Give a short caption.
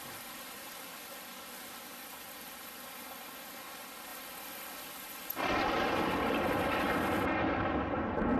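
Thunderstorm.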